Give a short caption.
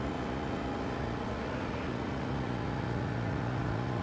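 A New York City subway train at a station platform.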